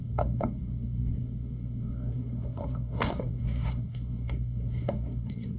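A few faint clicks and taps of jewelry pliers and a metal jump ring being handled, the loudest about three seconds in, over a steady low hum.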